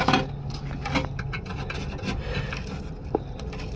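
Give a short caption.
Hands handling parts in a car's engine bay.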